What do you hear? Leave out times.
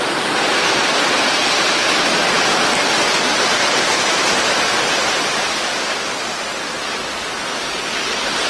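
Sea surf breaking on a sandy beach and washing back.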